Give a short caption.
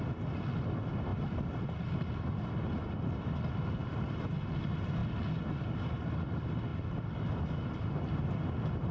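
Old Malaxa diesel railcar running steadily at speed: engine drone and wheel rumble with wind rushing past an open window.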